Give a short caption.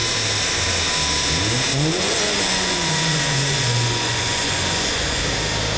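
Volkswagen Golf VII GTI's turbocharged 2.0-litre four-cylinder breathing through an Armytrix full exhaust, run on a chassis dyno.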